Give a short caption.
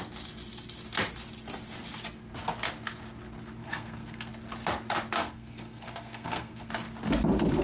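Styrofoam shipping box being opened and handled: the foam lid rubbing and knocking, with scattered clicks and paper rustling.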